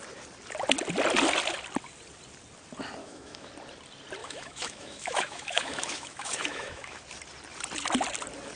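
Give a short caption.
A hooked carp thrashing and splashing at the water's surface in irregular bursts as it is played in to the bank and netted.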